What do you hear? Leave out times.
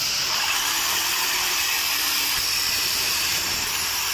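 DeWalt jigsaw cutting through perforated sheet-steel cable tray, the blade sawing steadily through the metal.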